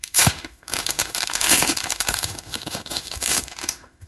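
Foil wrapper of a Pokémon booster pack being torn open by hand: one sharp rip about half a second in, then a few seconds of crinkling and crackling as the foil is pulled apart.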